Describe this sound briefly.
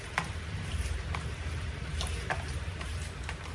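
Scattered light clicks and soft taps from hands kneading and pressing a shredded fish-cake mixture in a plastic container, over a steady low hum.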